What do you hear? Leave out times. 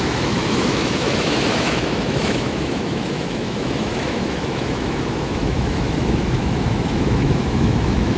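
Ocean surf breaking and washing over the shallows, with wind rumbling on the microphone.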